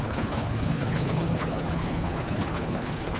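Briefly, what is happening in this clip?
A small tourist toy train, an engine pulling open passenger carriages on narrow rails, running past close by.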